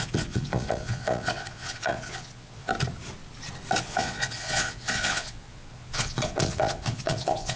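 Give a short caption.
Wooden block scraping and tapping over wet concrete with many short strokes, pressing down and smoothing the freshly placed mix.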